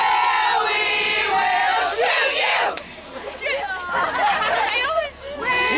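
A group of teenage girls chanting and yelling together as a team, with high rising yells about halfway through and again near the end.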